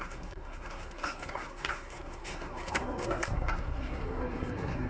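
Scattered light clinks and knocks of cups, utensils and containers being handled at a drinks-stall counter, over a steady low hum.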